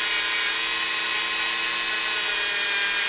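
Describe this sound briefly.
Handheld rotary tool spinning at a steady speed with a small polishing bit pressed against a steel sewing-machine presser bar, a continuous high-pitched whine. It is buffing tarnish off the bar's ground end.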